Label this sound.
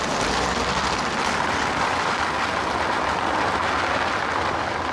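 car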